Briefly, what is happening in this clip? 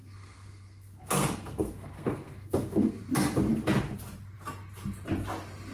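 Several sharp knocks and clunks of a door or lid being opened and shut while pigeons are handled, with quiet gaps between.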